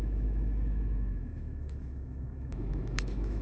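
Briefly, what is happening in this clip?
Car cabin noise while driving.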